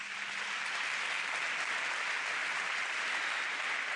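Theatre audience applauding steadily after a line in a talk, the clapping starting suddenly.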